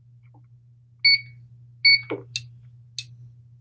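PRS-801 resistance meter beeping twice, two short high beeps about a second apart, as it runs a resistance test on the chair arms. A few light clicks follow, over a steady low hum.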